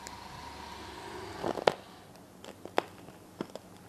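Jaco robotic arm's motors giving a faint steady whine for about the first second as the arm moves, followed by a handful of sharp clicks, the loudest about two seconds in.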